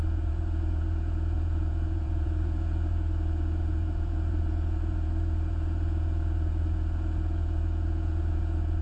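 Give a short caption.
Piston engine and propeller of a single-engine light aircraft droning steadily in flight, heard inside the cockpit.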